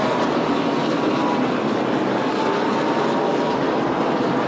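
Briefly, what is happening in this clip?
A field of NASCAR Cup Series stock cars' V8 engines running at racing speed, several engine notes overlapping and rising and falling as the cars go by.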